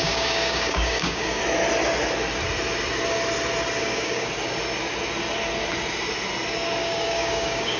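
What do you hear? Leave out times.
Vacuum cleaner running steadily, with a thin whine that comes and goes and a few sharp clicks and knocks.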